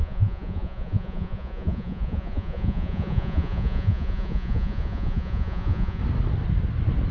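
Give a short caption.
Wind buffeting the camera's microphone in flight on a tandem paraglider: a steady low rumble that surges louder several times.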